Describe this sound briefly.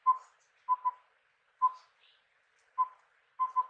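Collared owlet calling: short hooting notes on one pitch in a repeated four-note phrase (one note, a quick pair.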